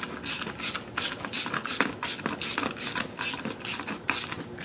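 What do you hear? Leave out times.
Ratchet wrench clicking as it runs the tie bolts down into an electric motor's end cap.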